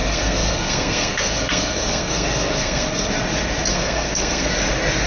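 Hand-held abrasive block scrubbing a bus radiator's metal bottom tank, a steady rasping hiss with four sharp clicks of the block knocking on the metal, two near the start and two in the second half.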